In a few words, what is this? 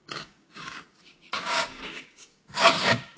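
stick scraping foam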